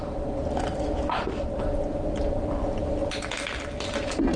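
Close-up chewing and crunching of a hard-shell taco, with a few crisp crunches, most of them bunched together between about three and four seconds in, over a steady hum.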